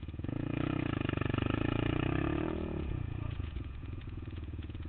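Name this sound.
ATV engine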